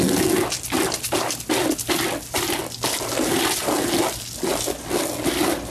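Water from a garden hose spraying onto burnt cardboard boxes and wet concrete, a splashing hiss that swells and dips unevenly as the stream plays over them, dousing the remains of the fire.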